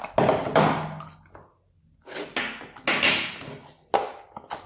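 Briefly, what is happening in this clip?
Green white-glue slime being stirred and kneaded in a plastic tub, giving a dense run of wet squelches and clicks.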